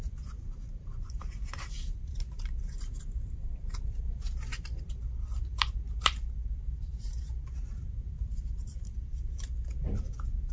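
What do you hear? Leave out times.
Star stickers being peeled off their paper backing strip and pressed onto a cardboard paper-towel tube: scattered small paper rustles, crinkles and clicks over a steady low hum.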